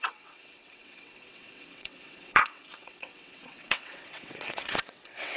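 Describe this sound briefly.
Ceramic cat bowls clicking on a tile floor a few times.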